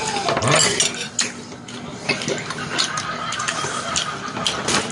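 Chopsticks clicking and tapping against a plastic takeout bowl and ceramic plates as rice cakes are lifted out and served, a scattering of light clicks with a cluster near the end.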